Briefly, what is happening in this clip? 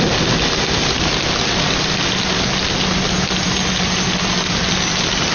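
Steady rain falling in a thunderstorm.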